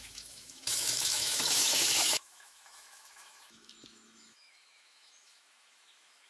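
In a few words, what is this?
hiss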